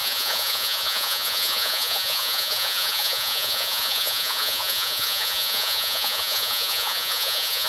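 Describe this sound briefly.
A small stream spilling over rocks in a mini waterfall: steady splashing and trickling of running water.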